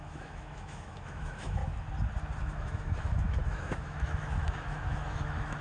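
Muffled footsteps on grass from a miniature horse and the person walking behind it: low, irregular thudding and rustle that grows louder about two seconds in.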